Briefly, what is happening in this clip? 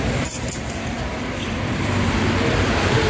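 Street traffic ambience: a steady low rumble of passing vehicles.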